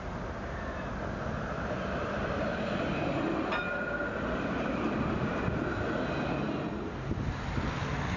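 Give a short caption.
Electric tram running on its rails, a steady rumble with a faint whine over it.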